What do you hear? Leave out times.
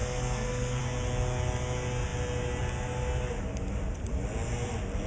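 A car engine running, its pitch dipping and rising again a few times, over a steady hiss of rain.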